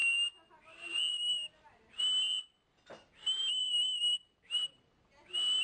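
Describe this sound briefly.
Repeated whistling.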